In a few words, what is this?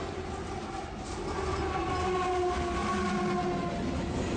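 freight train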